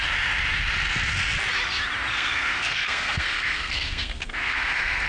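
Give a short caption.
A flock of vultures squabbling at a carcass, with harsh hissing and screeching calls.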